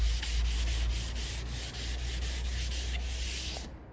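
Sandpaper rubbed by hand over the primed steel body panel of a VW T25 van, flatting the primer with quick back-and-forth strokes at about four a second. The strokes stop shortly before the end.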